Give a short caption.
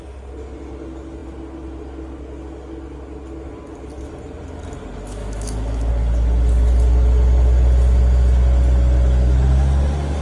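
Diesel railcar engine idling.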